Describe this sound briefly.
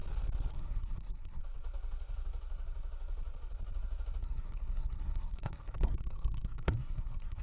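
Homemade mini buggy's small engine running while driven over rough ground, the tube frame knocking and rattling over bumps.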